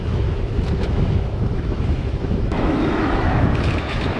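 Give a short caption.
Wind buffeting the microphone of a camera on a moving road bike, a steady low rumble mixed with tyre noise.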